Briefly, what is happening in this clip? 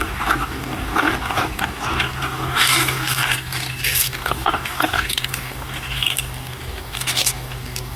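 Wet stone slices (petrified wood and agate) being handled and set into a wire rack: scattered sharp clicks and clinks of stone against stone and against the wire.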